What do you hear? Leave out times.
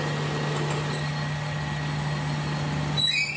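Irregular knocks and rumble.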